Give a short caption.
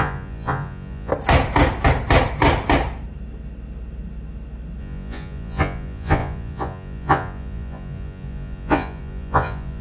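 Chef's knife mincing garlic cloves on a wooden cutting board.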